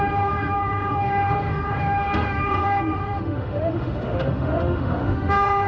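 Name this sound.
car horn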